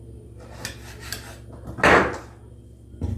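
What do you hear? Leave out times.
Kitchen clatter: a few separate knocks of a knife and utensils against a wooden cutting board and a cooking pot.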